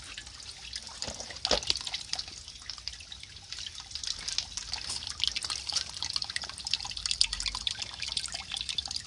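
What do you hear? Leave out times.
Pond water trickling and dripping with small splashes.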